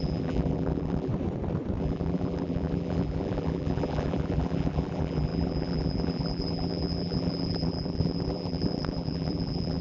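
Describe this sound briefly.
Rhaetian Railway Bernina line train running on a tight curve, its metre-gauge carriages rumbling steadily on the track.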